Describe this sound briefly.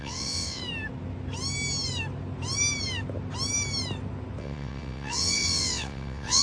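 Meowing.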